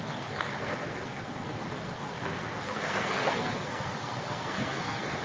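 Sea waves washing in gently: a steady surf hiss, swelling to one louder wash about halfway through.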